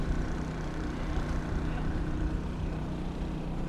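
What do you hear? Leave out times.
Small Honda portable generator running steadily with a constant engine hum, over a low, uneven rumble.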